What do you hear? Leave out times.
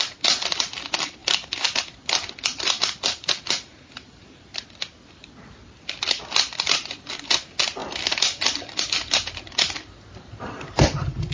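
Plastic 3x3 puzzle cube being turned fast.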